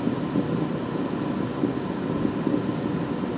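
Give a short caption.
Gas burner flame running steadily under a test tube of baking soda, a continuous low rushing noise.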